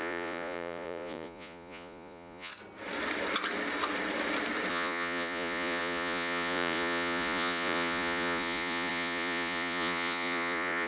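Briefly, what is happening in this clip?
Milling machine spindle running steadily while twist drills bore into an aluminium block.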